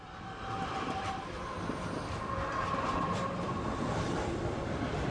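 Train running on rails, a steady rumble that swells up at the start, with faint whining tones over it.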